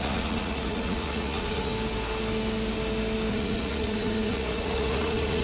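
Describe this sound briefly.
Charcoal briquette production line machinery running: a steady motor hum with two held tones over a noisy mechanical drone.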